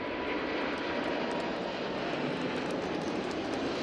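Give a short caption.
Boeing 747-8 Freighter's four GEnx turbofan engines at takeoff thrust, a steady loud jet roar as the heavy freighter climbs out just after liftoff.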